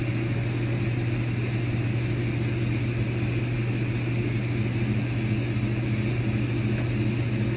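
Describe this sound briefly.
Longer Ray 5 10 W diode laser engraver running an engraving job: a steady mechanical hum and whir.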